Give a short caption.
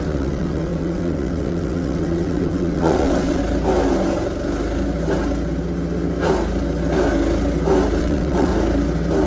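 Petrol engine of a Lumag Rambo HC10 wood chipper running steadily.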